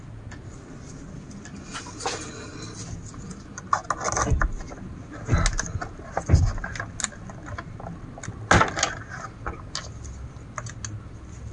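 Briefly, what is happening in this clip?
Scattered small clicks and taps of hands working on a car's plastic instrument cluster while its gauge needles are pried off. A few sharp clicks stand out.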